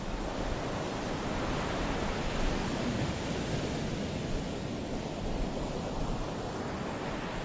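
Surf breaking and washing up a pebble beach: a steady rush of water that builds a second or so in and eases off near the end.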